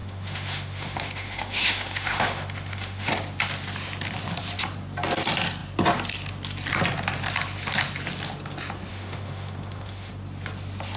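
Paper notebook being handled on a desk: set down, opened, and its pages rustled and smoothed flat by hand, with scattered rustles and soft knocks, the loudest around the middle. A steady low hum lies under it.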